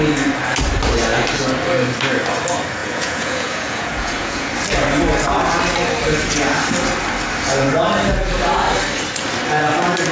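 Trading cards being handled and set down on a table, giving a few sharp clicks and taps, with a man's voice faintly in between.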